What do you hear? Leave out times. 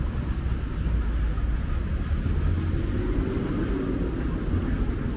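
Outdoor street ambience: a steady low rumble of passing vehicles.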